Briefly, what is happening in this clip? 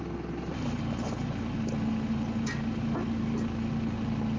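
Tractor engine running steadily.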